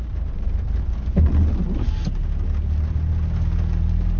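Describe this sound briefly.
Car engine and road noise heard from inside a Renault's cabin while driving slowly in town, a low steady rumble.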